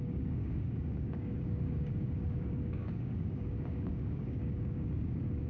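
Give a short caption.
Airbus A320 cabin noise on descent to land: a steady low rumble of the engines and airflow, with a faint steady hum held above it.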